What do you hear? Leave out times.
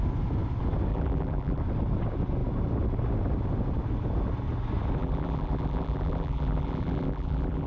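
Motorcycle engine running steadily under way in slow traffic, with wind noise on the microphone. The engine is a Royal Enfield Himalayan's single cylinder.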